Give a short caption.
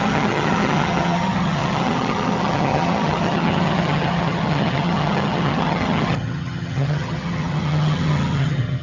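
Outboard motor running at speed, pushing a fishing boat upriver, over rushing water and wind. The engine's pitch drops and climbs several times.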